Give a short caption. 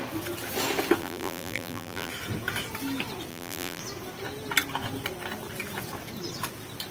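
A person eating by hand: chewing, lip-smacking and wet mouth clicks as he eats fermented water rice (pakhala) with chicken curry.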